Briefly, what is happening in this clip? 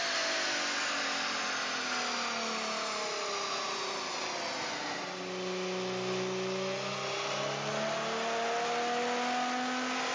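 Nissan GT-R R35's twin-turbo V6 at full throttle on a chassis dyno.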